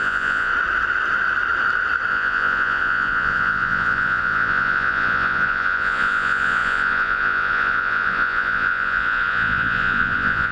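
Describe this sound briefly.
Scuba diver breathing underwater, heard through a GoPro housing.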